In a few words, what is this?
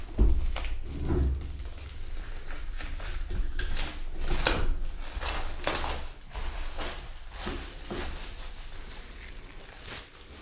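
plastic wrap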